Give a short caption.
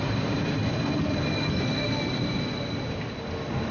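Stadler Flirt 3 electric multiple unit running into the platform.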